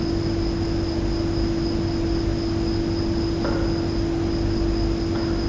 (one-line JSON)
{"title": "Plaça Mercat, La Pobla Llarga, Valencia, España - Un grillo campestre y animales nocturnos una noche de verano", "date": "2020-08-13 02:26:00", "description": "Noche en La Pobla Llarga acompañada del sonido de un grillo. Los cantos de los grillos solo los hacen los machos y los producen frotando sus élitros (alas anteriores), por su sonido creo que es un grillo campestre [Gryllus Campestris]. Se capta también el sonido de un murciélago a partir del minuto 1:34 aproximadamente. También se escucha a un perrillo en una terraza que mueve algunos objetos que reverberan un poco en las paredes. Y como buena noche calurosa de verano... también se escuchan las tecnologías humanas; algún coche pasar y el motor de un aire acondicionado.\nAnimales nocturnos en un paisaje sonoro de pueblecito humano.", "latitude": "39.09", "longitude": "-0.48", "altitude": "37", "timezone": "Europe/Madrid"}